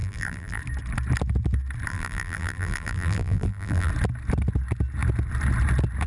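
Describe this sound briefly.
Wind buffeting a handlebar-mounted action camera's microphone as a small bike rolls fast over bumpy grass, a loud low rumble with many sharp rattling knocks from the bike.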